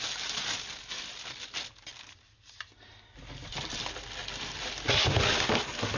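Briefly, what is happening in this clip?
Plastic packaging crinkling and rustling as the vacuum's parts are lifted from the box and unwrapped.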